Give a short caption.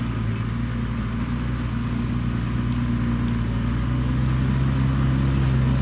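ATV engine running under load as it tows a loaded log trailer, growing louder as it approaches.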